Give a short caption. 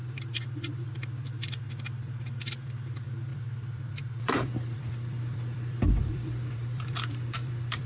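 Light clicks and clacks of metal air-gun parts being handled.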